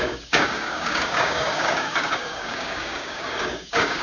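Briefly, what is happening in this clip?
Tamiya Mini 4WD K4 Gambo running laps on a plastic three-lane track: its small electric motor and gears whirring and the car rattling along the track walls.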